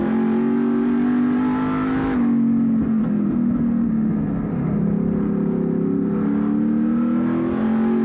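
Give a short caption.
Street stock race car engine at racing speed, heard from inside the cockpit.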